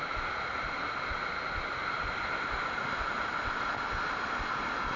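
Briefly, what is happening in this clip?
Small waterfall rushing steadily into a rocky pool, an even, unbroken roar of falling water.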